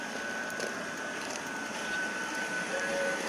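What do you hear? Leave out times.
Steady electrical whine in the cab of an Ohmi Railway electric train.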